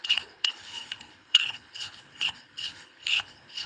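Metal spoon stirring dry sugar and instant coffee granules in a glass jar: a rhythmic gritty scraping, about two strokes a second.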